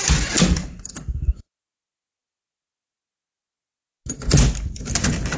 Sound effects > Objects / House appliances
DOORWood-Samsung Galaxy Smartphone, CU Front, Open, Close, Squeaks Nicholas Judy TDC
Front door open and close with squeaks.
close, front, door, squeak, open